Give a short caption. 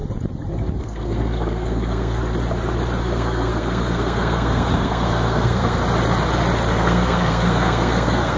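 Motorboat engine running steadily with water rushing along the hull.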